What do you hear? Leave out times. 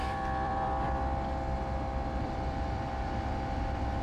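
A small pump motor humming steadily with an even whine, over a low rumble of wind and sea.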